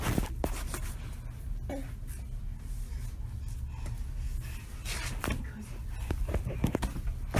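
A few scattered knocks and clicks over a steady low hum, the loudest knock near the end.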